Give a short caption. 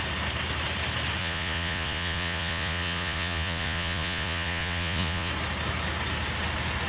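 Heavy diesel truck engines running steadily as a wrecker tows a stuck dump truck free.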